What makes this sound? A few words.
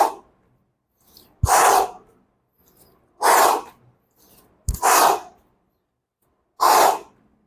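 breathing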